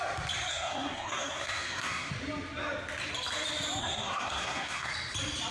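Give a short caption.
Basketball game on a hardwood gym court: the ball bouncing, a few short high sneaker squeaks, and indistinct voices of players and spectators, echoing in the large gym.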